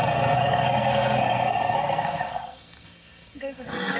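Recorded big-cat roar played through an outdoor loudspeaker; one long roar that cuts off almost three seconds in.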